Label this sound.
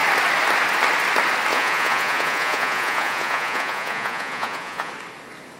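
applause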